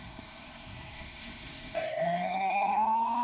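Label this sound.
fire engine siren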